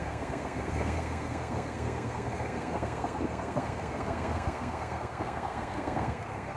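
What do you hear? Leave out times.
A motorbike's engine running steadily as it is ridden along, with road and wind noise.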